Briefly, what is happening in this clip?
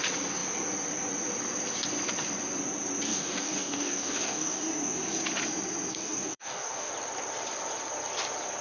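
A steady, high-pitched insect chorus.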